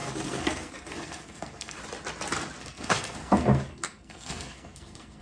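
A snack-chip bag crinkling as chips are shaken out onto a plate, in irregular small clicks and rustles, with one louder rustle just before the middle.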